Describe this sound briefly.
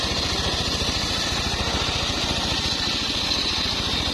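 Homemade circular sawmill running, its engine-driven blade cutting through a trembesi log: a steady engine drone under a high blade whine.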